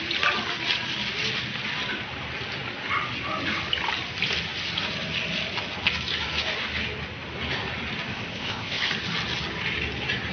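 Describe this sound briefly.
Gloved hands mixing a thick, wet purple halaya batter in a large aluminium wok, squeezing out lumps so they dissolve.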